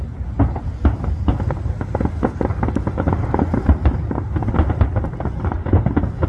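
Fireworks display: aerial shells bursting in rapid succession, a dense, continuous string of overlapping bangs with no pause.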